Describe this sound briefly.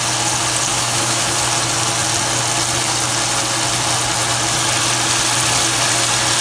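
Chopped onion, tomato and greens sizzling in oil in a frying pan, stirred with a wooden spoon that clicks against the pan now and then.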